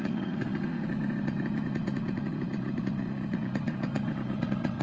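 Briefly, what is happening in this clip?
Yamaha RX-S 115 cc two-stroke single-cylinder motorcycle engine idling, heard close to its chrome exhaust.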